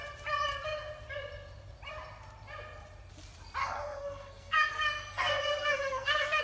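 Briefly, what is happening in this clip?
Rabbit-hunting beagles baying while running a rabbit.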